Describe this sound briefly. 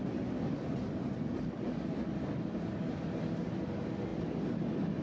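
Freight cars of a passing freight train (autoracks, tank cars and bulkhead flatcars) rolling by close at hand: a loud, steady rolling rumble of steel wheels on the rails, with faint repeated clicks.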